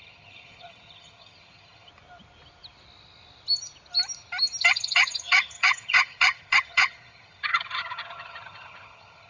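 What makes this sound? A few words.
turkey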